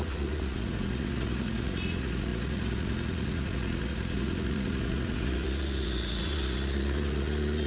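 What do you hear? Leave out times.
Motorcycle engine running on the move.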